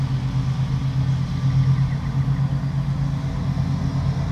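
Honeybee colony humming from an open hive crowded with bees on the frame top bars: a steady low drone that holds the same pitch throughout.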